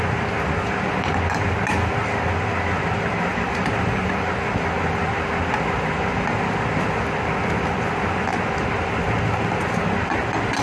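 Metal clinks of a T-handle socket wrench working the cover nuts of an LPG regulator, tightening the cover that clamps its rubber diaphragm. A sharp clink comes about one and a half seconds in and a quick run of three near the end, over a steady low hum.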